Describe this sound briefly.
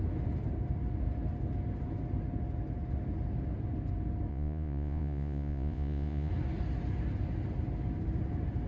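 Truck cab interior while cruising on a motorway: a steady low drone of engine and tyre/road noise.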